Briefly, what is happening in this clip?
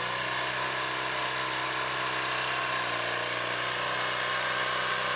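Engine of a small John Deere crawler dozer running steadily as the machine blades and levels dirt, its pitch dipping and recovering a couple of times under load.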